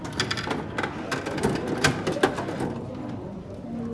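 Sharp clicks and rattles from a gacha capsule vending machine as coins are fed into its slot. The clicks come thick for about two and a half seconds, then thin out.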